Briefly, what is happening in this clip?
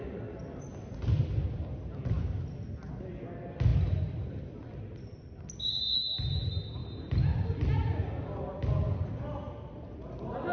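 Volleyball thudding on hands and the hardwood gym floor, each hit echoing in the large hall, with players shouting during a rally.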